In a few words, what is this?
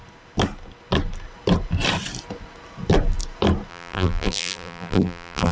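slime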